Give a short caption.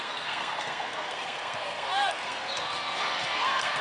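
Sports-hall ambience during a volleyball match: sneakers squeaking on the court floor in short chirps.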